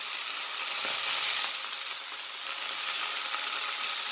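Beet greens and chopped beet stems sizzling as they sauté in butter in a pan over medium heat, turned now and then with a spatula. A steady high hiss, swelling a little about a second in.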